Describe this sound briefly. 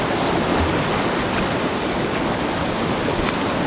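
Class IV whitewater rapids rushing steadily around a kayak, heard up close from the paddler's position, with the occasional splash of paddle strokes.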